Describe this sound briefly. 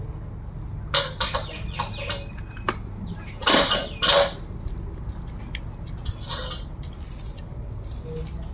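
A dog chewing and crunching pieces of chicken, in short bursts.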